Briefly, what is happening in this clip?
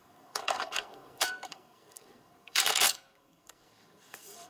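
Metallic clicks and clacks of a Balıklı Makarov S20 20-gauge magazine-fed shotgun being handled and readied to fire. A few sharp clicks come first.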